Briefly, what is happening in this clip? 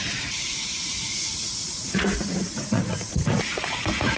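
Vinegar poured from a plastic gallon jug into a glass Pyrex measuring cup.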